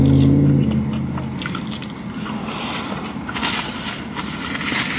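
Person chewing and crunching on fast-food fries close to the microphone, with the mouth noises clearest in the last two seconds. A low hum fades out in the first second and a half.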